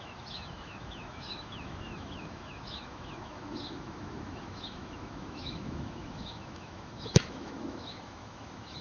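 A single sharp impact about seven seconds in: a kicker's foot striking a football off the tee on a 30-yard field goal attempt. A bird sings a repeated series of short chirps throughout, over steady outdoor background noise.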